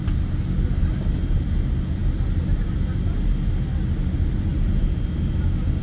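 Airliner jet engines at low power heard from inside the passenger cabin, a steady low rumble as the plane rolls slowly just before its takeoff run.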